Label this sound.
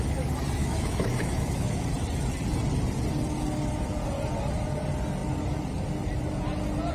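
ship horn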